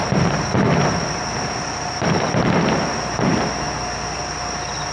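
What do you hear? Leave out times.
Aerial fireworks shells bursting in the distance: irregular booms, each with an echoing tail, about a dozen in all, some coming in quick pairs and clusters.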